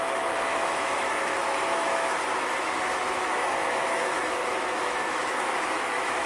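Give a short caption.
Several electric model trains running at once on a layout: a steady mechanical whir and clatter of motors, gears and wheels on track, with faint motor whines that come and go at different pitches as the trains pass.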